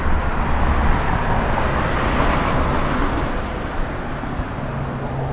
Sound effects > Other
traffic on a busy street
I recorded cars passing by.
ambience, cars, field-recording, street, traffic